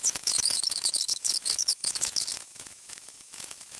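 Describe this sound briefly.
Tangled metal necklace chains and beads clinking and rattling against each other as fingers pick at them to untangle them.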